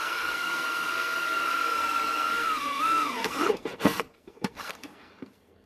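Cordless drill with a large bit boring a hole through a plastic box lid: a steady motor whine that dips and winds down about three seconds in. A few sharp knocks and clatters follow.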